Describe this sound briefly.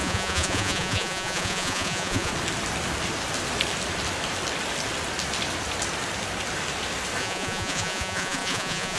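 Steady rain falling on the wet ground.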